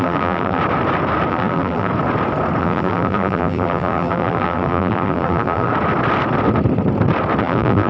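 Engine of a moving road vehicle running steadily, mixed with road and wind noise on the microphone, with a steady whine-like tone over it.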